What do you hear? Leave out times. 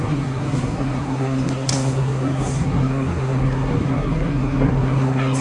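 Inside a General Elevator hydraulic passenger car: a steady electrical hum at one low pitch throughout.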